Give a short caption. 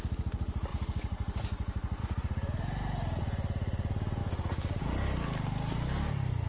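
Bajaj Boxer motorcycle's single-cylinder four-stroke engine running at low revs with an even, rapid beat.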